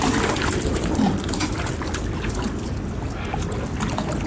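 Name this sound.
pouring water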